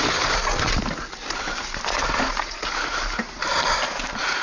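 Trek Slash 7 full-suspension mountain bike descending a steep trail: tyres crunching over dirt and loose stones and the bike clattering over the rough ground, with the heaviest knocks and thumps about a second in.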